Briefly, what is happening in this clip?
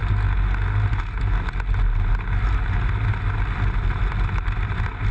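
Snowmobile engine running steadily as the sled rides along over packed snow.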